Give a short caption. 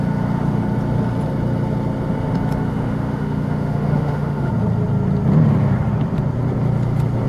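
Suzuki V-Strom DL650's 645 cc V-twin engine running steadily at road speed while the bike is ridden.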